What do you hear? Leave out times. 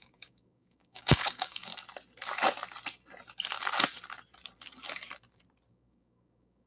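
Foil wrapper of a basketball trading card pack being torn open and crinkled by hand: crackly tearing with sharp snaps.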